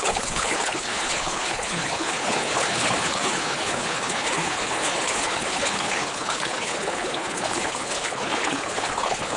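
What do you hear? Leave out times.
Calm sea waves washing in.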